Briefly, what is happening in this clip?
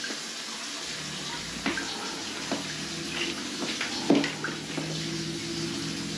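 Water running steadily from a kitchen faucet, with scattered clicks and knocks of handling and footsteps.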